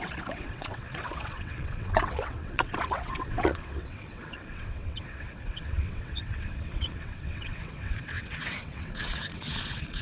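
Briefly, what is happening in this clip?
Eagle Claw Pack-It spinning reel being cranked to bring in a hooked fish: scattered clicks and handling knocks.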